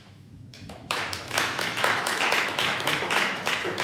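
Small audience applauding: many hands clapping in dense, overlapping claps that start about a second in.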